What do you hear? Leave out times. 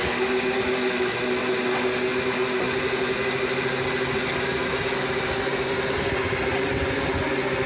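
An engine running steadily at idle: an even hum that holds one pitch throughout.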